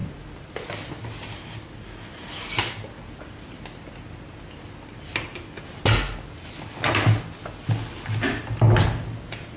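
Workbench handling sounds from a spring-loaded desoldering pump and soldering iron: quiet at first, then a handful of sharp clicks and knocks from about six seconds in, the loudest near the end.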